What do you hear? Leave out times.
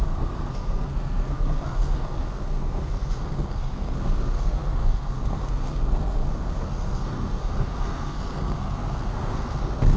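Steady low rumble of a car driving on a wet road, heard from inside the car.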